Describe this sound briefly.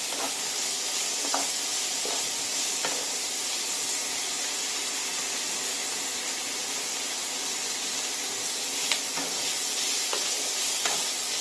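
Chopped onion, tomato, ginger and garlic sizzling steadily in mustard oil in a nonstick kadhai, stirred with a spatula that scrapes and taps the pan at irregular intervals.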